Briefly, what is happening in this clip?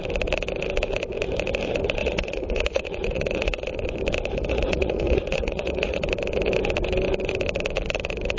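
Scooter rolling steadily across a concrete floor: a continuous running noise with a steady high whine and many small clicks and rattles throughout.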